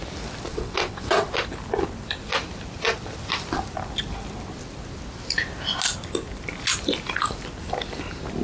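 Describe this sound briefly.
Mouth sounds of a person eating strawberry fresh-cream cake: chewing with frequent, irregular sharp clicks.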